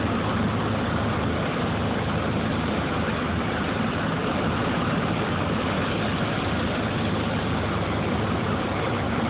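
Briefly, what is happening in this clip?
Single-engine propeller plane's engine and propeller running steadily, heard from inside the cockpit, with wind noise, through final approach and landing on the runway.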